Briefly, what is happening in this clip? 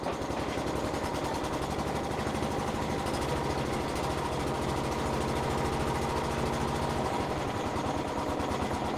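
Newly installed gasoline engine on a Terramite backhoe cold-started.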